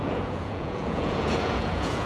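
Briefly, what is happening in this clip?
A semi-truck passes close by. Its engine and tyre noise build, peak and fade, and the trailer rattles and clanks loudly as it goes.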